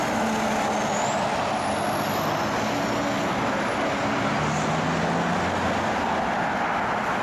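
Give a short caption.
Steady road traffic at a busy intersection: cars and trucks driving through and idling, with a low diesel engine hum underneath.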